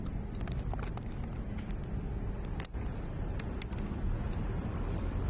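Street traffic: a car approaches and drives past close by, its low tyre-and-engine rumble swelling from about halfway through to the end. A few short sharp clicks come through the first half.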